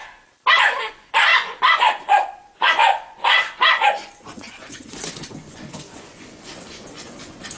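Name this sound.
dog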